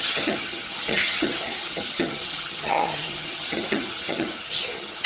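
Silicone spatula stirring and scraping through a frying curry of spices, tomatoes and flat beans in an aluminium pot, with a steady sizzle under the strokes. The strokes come unevenly, two or three a second, and there is one sharp knock near the end.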